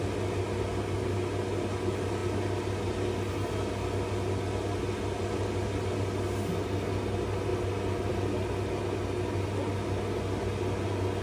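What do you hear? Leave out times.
Steady, even drone of heavy machinery: a strong low hum with several steady tones above it, unchanging throughout.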